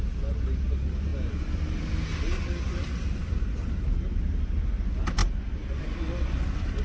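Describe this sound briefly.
Car idling, a steady low rumble heard from inside the cabin, with scattered sharp knocks and clicks as the seat and console are rummaged through.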